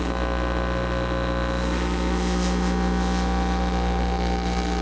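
Steady electrical mains hum with a buzzy stack of overtones, unchanging in level and pitch.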